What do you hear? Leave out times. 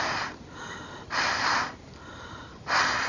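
Someone blowing hard through a straw onto wet acrylic paint.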